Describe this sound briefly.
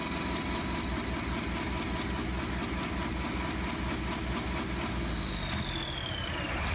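Race-built 7.3L Powerstroke V8 turbodiesel with a mechanical P-pump, running steadily on an engine stand through an open exhaust pipe. A high whine sits over it, climbing slowly in pitch.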